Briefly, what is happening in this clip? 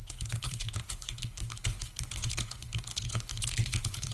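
Typing on a computer keyboard: rapid, uneven runs of key clicks that go on without a break of more than a moment.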